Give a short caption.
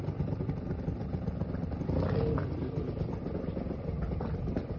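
Small boat's motor running steadily while moving through floodwater.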